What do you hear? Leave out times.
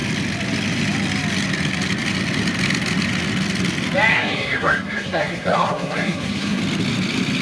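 International 966's six-cylinder IH diesel pulling the sled at full throttle, its revs slowly sagging under the load.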